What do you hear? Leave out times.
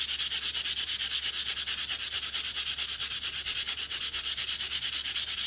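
Sandpaper rubbed rapidly over a cane clarinet reed pressed on a glass plate, making a dense, scratchy rasp of quick strokes.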